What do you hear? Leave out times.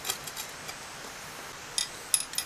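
Light metallic clinking and jangling of camp cooking gear being handled at a cast-iron pot hung by wire from a tripod over a charcoal burner.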